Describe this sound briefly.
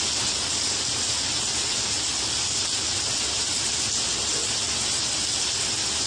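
Steady rain falling on garden plants: a continuous hiss with scattered sharper drop taps.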